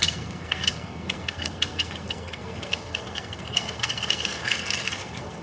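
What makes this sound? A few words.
clicks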